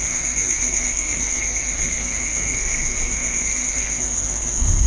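Steady high-pitched background trilling with a fainter lower tone that drops out near the end, and a low thump about five seconds in.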